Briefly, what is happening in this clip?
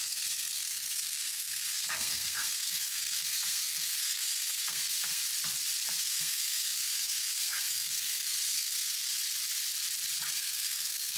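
Sliced onion, curry leaves, chilli and spices frying in oil in a pan, with a steady sizzle, stirred with a spatula that scrapes and knocks against the pan now and then.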